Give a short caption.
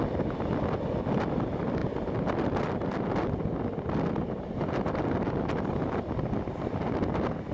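Passenger train running, heard from an open carriage window: a steady rumble of wheels on rail with wind rushing over the microphone.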